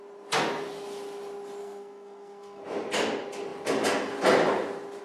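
The stainless steel hood of a Hobart commercial dishwasher is slid up with a metallic rush about half a second in. A few seconds later a plastic dish rack of cups is pulled out across the steel table in several scraping rattles. A steady hum runs underneath.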